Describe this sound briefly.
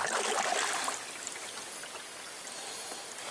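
Kayak paddling on calm water: the paddle blades dip and drip, with small splashes and trickling water.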